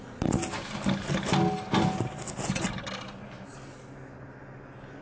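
Handling noises of toilet parts being assembled: a quick run of knocks and scrapes of the porcelain tank and rubber tank-to-bowl gasket in the first half, one knock leaving a short ring, then quieter handling over a faint steady hum.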